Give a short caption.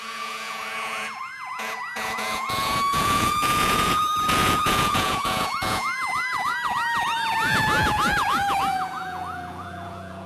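Fire truck sirens.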